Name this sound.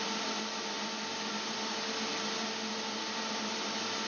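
router and vacuum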